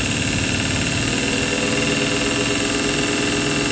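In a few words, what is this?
distributor test machine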